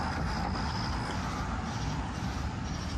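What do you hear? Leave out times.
Road traffic going by on a busy street.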